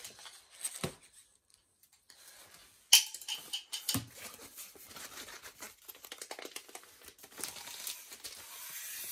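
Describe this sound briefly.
Diamond painting kit packaging being opened and handled by hand: irregular rustling and crinkling with tearing, scattered clicks and knocks.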